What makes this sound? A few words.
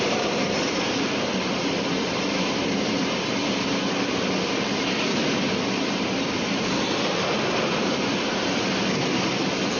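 slaughterhouse din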